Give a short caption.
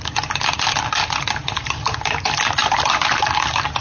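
Wooden chopsticks beating eggs in a stainless steel bowl, with quick runs of clicks against the metal.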